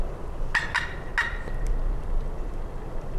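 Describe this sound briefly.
Turkey box call worked in hen yelps.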